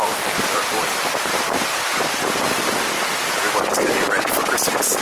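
Wind on the microphone over a steady outdoor hiss, with a person's indistinct voice, loudest about three and a half to four and a half seconds in.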